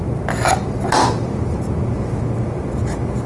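Light knocks and one sharp click of wood on the saw's metal table as thin wooden gauge strips and the blank are set in place, over a steady low hum.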